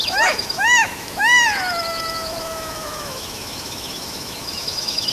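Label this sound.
sandhill crane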